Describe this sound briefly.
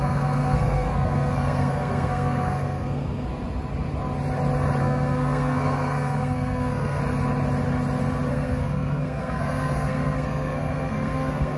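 Engine of a NICHIJO HTR265 rotary snowplow running at a steady high working speed while it blows snow into a dump truck.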